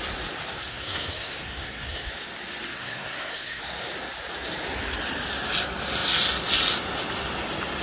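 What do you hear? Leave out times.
High-pressure spray jet from a long wand hissing as it is sprayed up through durian leaves and branches.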